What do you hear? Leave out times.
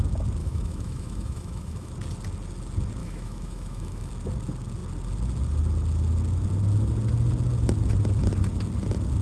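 A car's engine and road noise heard from inside the cabin while driving.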